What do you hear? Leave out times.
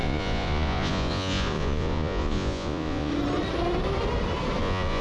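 Electric go-kart motor whining, its pitch gliding up as the kart speeds up and down as it slows, over and over, above a steady low rumble.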